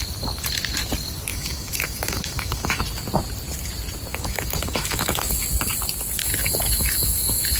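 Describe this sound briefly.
A cat chewing dry kibble: faint, irregular crunches.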